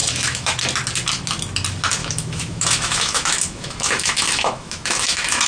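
Thin plastic sheeting crinkling and crackling as it is pulled off a clay surface and bunched up by hand, a quick irregular run of small crackles.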